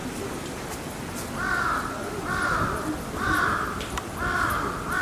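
Bird cawing: a run of five short, harsh calls, about one a second, starting about one and a half seconds in.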